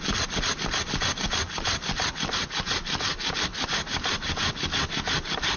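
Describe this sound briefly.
Hand pruning saw cutting through a tree limb in fast, steady back-and-forth strokes.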